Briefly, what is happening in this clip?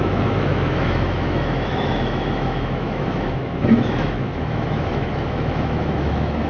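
Caterpillar 3406B diesel in a Peterbilt 362 cabover running at low speed, heard from inside the cab as the truck creeps along.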